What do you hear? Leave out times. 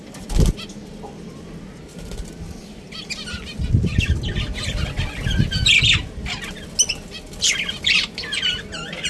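Budgerigars chirping and chattering in quick clusters of short, high calls, with a few low thumps in between.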